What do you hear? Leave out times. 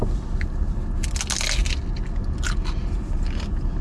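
Crunching bites into a thick, crispy fried corn shell (a Del Taco Crunchtada).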